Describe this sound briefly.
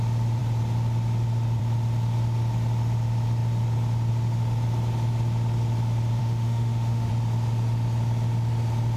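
Piper Saratoga's six-cylinder Lycoming piston engine and propeller running steadily in flight, a constant low hum heard from inside the cabin.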